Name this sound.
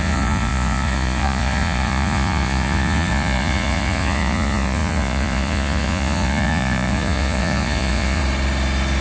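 tractor engine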